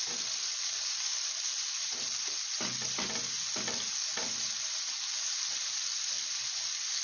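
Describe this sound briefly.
Flour-dusted pollock pieces sizzling steadily as they fry in oil in a frying pan.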